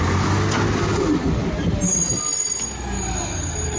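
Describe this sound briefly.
CNG Peterbilt 320 garbage truck with an Amrep automated side loader, its engine revving up and down again and again to drive the arm's hydraulics as it picks up and dumps trash cans.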